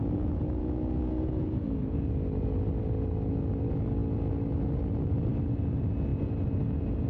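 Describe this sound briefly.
Kawasaki Ninja 300's parallel-twin engine pulling up through the gears.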